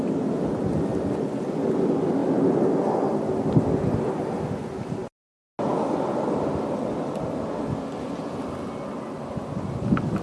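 Steady rumble of aircraft engines overhead, swelling around two and a half to three and a half seconds in. It cuts out abruptly for a moment just past the middle.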